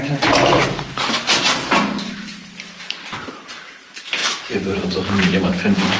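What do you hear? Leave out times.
Indistinct low voices mixed with scuffs and scrapes of a person climbing and crawling over rough concrete.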